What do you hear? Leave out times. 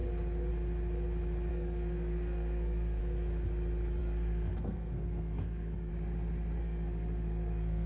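Skid loader engine heard from inside the cab, running steadily at low speed.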